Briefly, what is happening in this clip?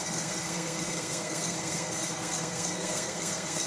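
Fracino Roastilino hot-air coffee roaster running.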